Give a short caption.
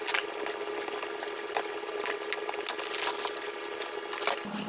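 Scattered sharp clicks, taps and rustles of hands wrapping a steel 1911 pistol in blue painter's tape, tearing off strips and handling the gun on a stone slab.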